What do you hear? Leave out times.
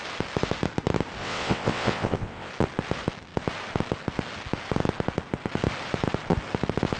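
Fireworks display going off in rapid, dense volleys of bangs and crackles.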